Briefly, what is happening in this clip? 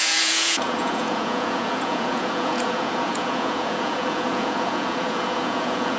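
A few sharp clicks from a car gear lever being worked by hand.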